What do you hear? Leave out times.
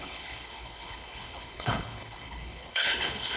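Raw chicken pieces going into hot oil in an aluminium pot with browned onion and garlic.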